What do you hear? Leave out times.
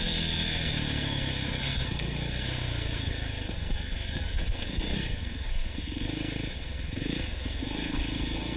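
Dirt bike engine running under way, its pitch rising and falling with throttle and gear changes as it is ridden off-road.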